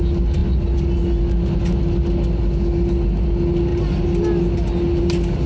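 Airbus A320 cabin noise during the landing roll: a loud low rumble from the wheels on the runway and the CFM56 engines, with a steady hum, as the jet slows after touchdown.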